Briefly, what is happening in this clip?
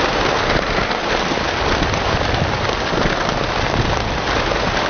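Wind buffeting the microphone at the open window of a moving vehicle driving over sand, with engine and tyre rumble underneath.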